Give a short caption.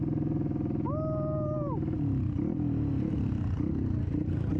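Trail motorcycle engines revving up and down over and over, with the pitch constantly rising and falling as the throttle is worked over slippery ground.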